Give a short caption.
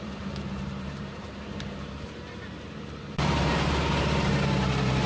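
Farm tractor's diesel engine running steadily while it ploughs a flooded rice field.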